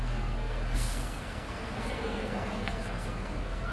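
Inside an electric shuttle bus: a steady low hum, then a short, sharp hiss of air brakes releasing about a second in as the bus begins to roll, with faint voices in the background.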